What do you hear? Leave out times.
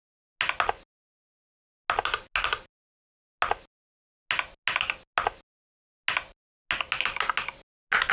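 Typing on a mechanical computer keyboard.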